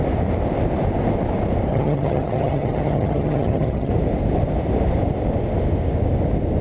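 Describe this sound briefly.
BMW F800GS parallel-twin engine running steadily under way, under a heavy rush of wind and road noise.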